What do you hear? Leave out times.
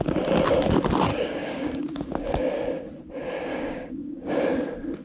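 A person breathing, with rustling and small clicks from hands pulling fishing line up through a hole in the ice.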